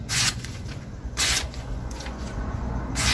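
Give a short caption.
Paper being sliced by a sharp sword blade forged from a motorcycle disc brake rotor, as a sharpness test.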